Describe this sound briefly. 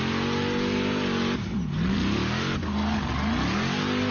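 Off-road mega truck's engine revving hard under load as its tractor tyres dig up a dirt mound.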